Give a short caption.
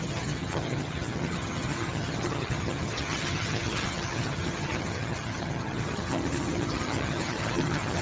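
Automatic acrylic/PC sheet blow molding machine at work: a steady rushing hiss, with a few brief sharper high hisses and a couple of faint clicks.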